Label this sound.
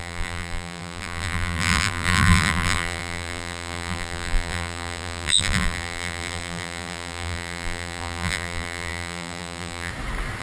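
dog whistle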